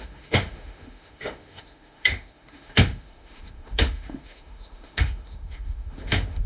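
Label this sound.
footsteps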